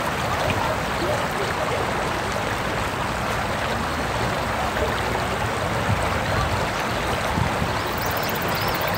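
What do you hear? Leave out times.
Water of a shallow river riffle running over rocks: a steady rushing, babbling flow.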